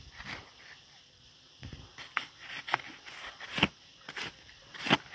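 Digging in dry, stony soil littered with twigs: irregular scrapes and knocks as the ground is broken up and loosened to uncover a metal-detector target, with a few sharper knocks in the second half.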